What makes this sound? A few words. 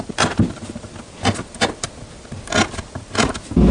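utility knife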